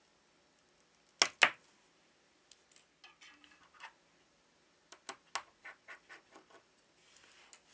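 Small clicks and taps of fingers and tools handling the internal parts of an opened Samsung Galaxy S20 Ultra smartphone. There are two sharp clicks about a second in, then a run of lighter irregular ticks, and a short soft scratch near the end.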